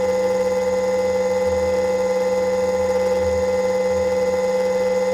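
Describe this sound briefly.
Electric RC helicopter's motor and drivetrain whining at a steady pitch, heard close up from its onboard camera.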